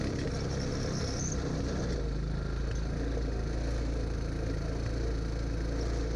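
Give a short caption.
Small Chinese 150 cc ATV's single-cylinder engine, heard from a camera mounted on the quad.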